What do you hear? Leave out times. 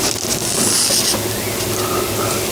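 Ballpoint pen tracing along thick veg-tan leather.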